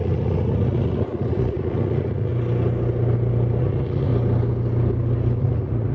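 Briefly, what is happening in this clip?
Diesel locomotive engine running with a steady low drone.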